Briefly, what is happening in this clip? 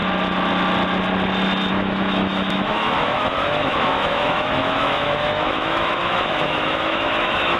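Race car's engine heard from inside the cabin.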